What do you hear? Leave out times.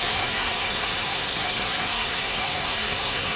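Steady cockpit noise of an Airbus A320 climbing out after takeoff: an even rush of air with a constant hum of a few fixed tones.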